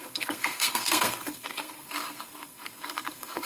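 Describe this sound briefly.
Irregular small clicks and taps of plastic and metal as a laptop keyboard's ribbon cable is worked into its connector by fingers and a screwdriver tip.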